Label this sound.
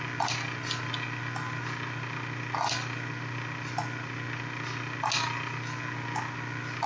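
computer mouse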